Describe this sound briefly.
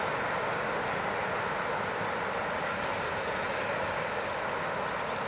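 Boeing 737-800's CFM56-7B turbofan engines running at low taxi thrust as the airliner turns and lines up for takeoff.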